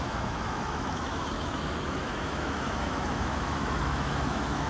Soundscapes > Urban
ROUNDABOUT ALMASSORA SPAIN
This audio contains sounds that were recorded at a roundabout containing different kinds of vehicles in a small town in Spain called Almassora.
ROAD, AFTERNOON, MOTOCYCLES, TRAFFIC, CAR